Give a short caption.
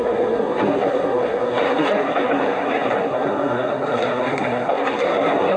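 2012 Caterpillar 246C skid steer loader's diesel engine running steadily while the loader arms are raised and lowered.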